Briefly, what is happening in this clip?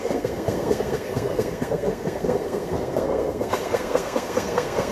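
Udyan Express passenger coaches running at speed, heard from an open doorway: a steady rumble of wheels on rail with a rapid, uneven clickety-clack.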